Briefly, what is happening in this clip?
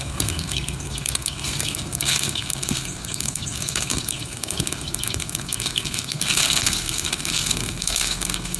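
Small wood campfire of thin sticks crackling, with sharp pops throughout.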